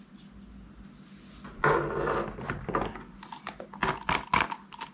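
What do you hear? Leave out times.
Slime being worked and mixed by hand.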